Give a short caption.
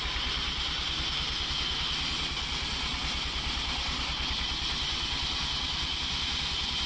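Large vertical band sawmill running steadily while its blade slices a log lengthwise into slabs: a steady high whine over a low drone.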